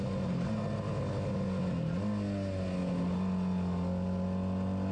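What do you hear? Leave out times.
Racing sidecar outfit's engine heard from onboard at full race pace, the note climbing through the revs and breaking sharply at each gear change, dropping back under braking before pulling up again.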